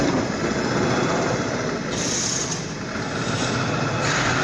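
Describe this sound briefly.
Horizontal veneer slicing machine running and slicing a log.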